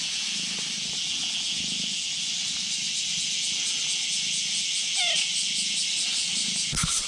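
A brown-tabby-and-white cat gives one short, faint meow about five seconds in, over a steady high hiss. Near the end come two sharp knocks close together, the loudest sounds, as the cat brushes against the camera.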